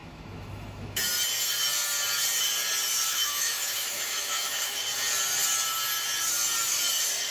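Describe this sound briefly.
Sparking metalwork on an iron pan.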